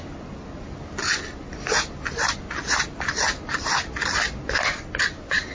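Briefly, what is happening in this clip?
Small plastic spoon scraping and tapping inside the plastic tray of a Popin' Cookin' candy kit.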